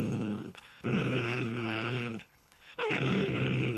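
Mame Shiba Inu dog giving long, drawn-out vocalizations with a wavering pitch: the end of one call, then two more of about a second and a half each, with short pauses between. This is the dog's odd, excited bark during play.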